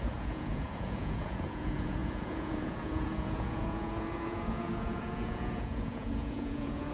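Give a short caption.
Porsche Cayman GT4's flat-six engine heard from inside the cabin at track speed, under a heavy rumble of wind and road noise. The engine note rises repeatedly through the gears and dips under braking and downshifting.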